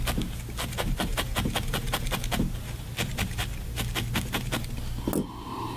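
Felting needle stabbing repeatedly into wool, quick sharp pokes about six or seven a second that thin out after a couple of seconds, with one louder tap about five and a half seconds in.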